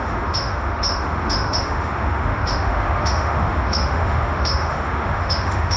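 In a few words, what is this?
bird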